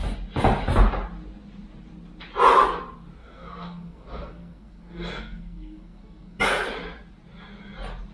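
A man breathing hard through the reps of a standing dumbbell shoulder press: short noisy exhales every second or two, the loudest two about two and a half and six and a half seconds in. Near the start come a couple of knocks as the hex dumbbells are lifted off the floor.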